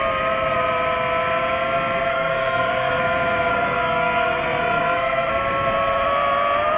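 DJI FPV quadcopter's motors and propellers whining steadily, several tones drifting slowly in pitch as the throttle changes. One tone rises near the end.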